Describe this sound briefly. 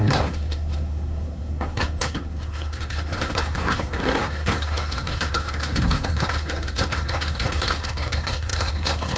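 Small screwdriver unscrewing the screws that hold a diecast toy car to its box base: a long run of small clicks and scrapes, with the cardboard box being handled.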